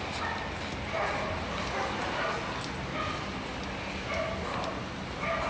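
A dog whimpering and yipping, short high calls repeated about once a second.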